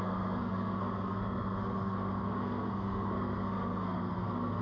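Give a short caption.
Oliver 70 tractor's six-cylinder engine running steadily at an even speed while being driven.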